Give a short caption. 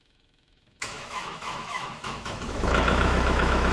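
Kubota L4701 tractor's four-cylinder diesel engine on a cold start.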